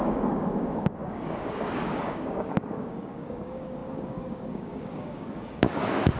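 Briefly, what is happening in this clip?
Large 200 mm aerial firework shells going off. A rolling rumble fades, with a few sharp cracks.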